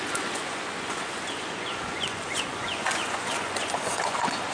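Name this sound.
bird chirps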